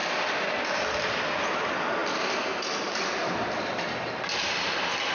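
Ball hockey play: a few sharp knocks of sticks and ball on the concrete floor and boards, over a steady echoing din in the hall.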